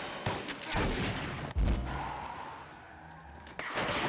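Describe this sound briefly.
Action-film soundtrack of a shootout: rapid volleys of gunfire in waves.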